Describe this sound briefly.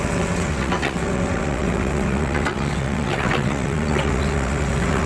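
Hydraulic excavator's diesel engine running steadily under load as the bucket digs wet sand and mud out of a drainage ditch and dumps it, with a few short knocks from the bucket and boom.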